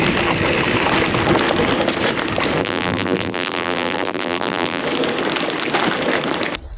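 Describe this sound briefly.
Mountain bike rolling over a gravel track, a steady crunching and rattling of tyres and frame.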